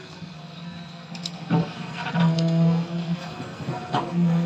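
Diesel engine and hydraulics of a JCB 3DX backhoe loader working the backhoe arm, a steady low drone that swells louder twice as the bucket is lifted from the earth, with a few short clanks.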